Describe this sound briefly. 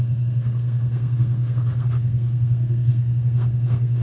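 Pencil scratching on paper in quick, repeated hatching strokes, over a steady low hum.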